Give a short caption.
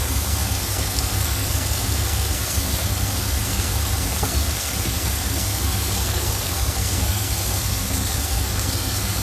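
Sliced onions sizzling steadily in hot oil in a kadhai, a continuous even frying hiss.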